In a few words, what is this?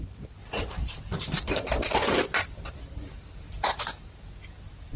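makeup brush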